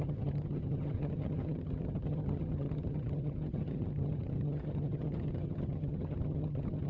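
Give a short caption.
Steady wind rush and road noise from a motorcycle cruising at road speed, heavy and low, with no change in pace.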